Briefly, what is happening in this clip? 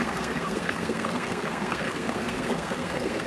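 Small brook trickling and gurgling as it spills over a low step, a steady even splashing of water.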